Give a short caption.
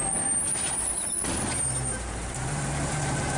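Natural-gas-powered automated side-loader garbage truck driving up and pulling in to a curbside cart: the engine running and rising and falling in pitch as it moves.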